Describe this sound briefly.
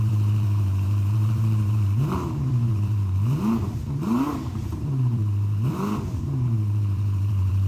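Ferrari SF90 Stradale's 4.0-litre twin-turbo V8 idling and being blipped: the revs rise and fall several times.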